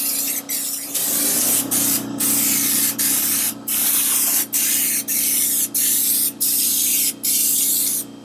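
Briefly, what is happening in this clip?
Air-fed Raptor bed-liner spray gun hissing as it lays on a coat of black liner, in long bursts broken by short pauses where the trigger is released.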